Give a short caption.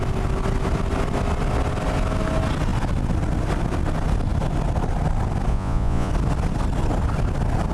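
Subaru WRX STi's turbocharged flat-four under hard acceleration on track.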